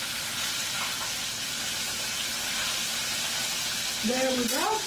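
Battered chicken wings deep-frying in hot oil, a steady sizzle. Near the end there is a brief voice and a sharp click.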